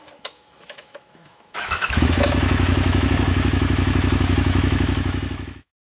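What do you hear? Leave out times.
A few light clicks and knocks.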